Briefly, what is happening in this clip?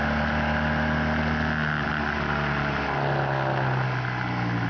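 Onboard sound of a BMW F800GS's parallel-twin engine under way, its revs rising and falling again and again through the bends, over a steady rush of wind noise.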